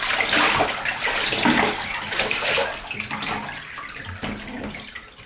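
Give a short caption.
Water poured from a bowl over a French bulldog's back, splashing onto the dog and the bathtub floor.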